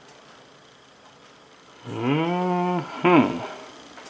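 A man's wordless hum, an appreciative "mmm", held for about a second from about two seconds in, followed by a shorter falling note. Before it there is only faint room tone.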